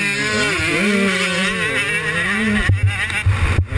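KTM 125 two-stroke motocross engine revving, its pitch rising and falling with the throttle. About three seconds in it drops to a lower note under a run of sharp knocks and buffeting.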